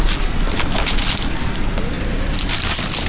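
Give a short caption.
Dry fallen leaves crackling and rustling in short, irregular bursts as cats step and shift on the leaf litter, over a steady low rumble.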